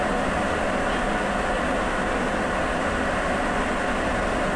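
Steady running noise of a Sapporo Municipal Subway 9000 series train heard from inside the car as it travels between stations, its rubber tyres rolling through the tunnel.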